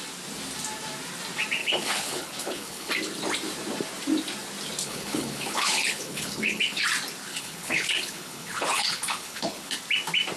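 Four-week-old ducklings splashing and paddling in bathtub water, with scattered splashes and a few short, high peeps.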